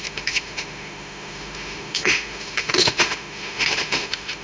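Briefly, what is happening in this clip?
Knife shaving and whittling a thin strip of bamboo: a string of short, faint scraping cuts.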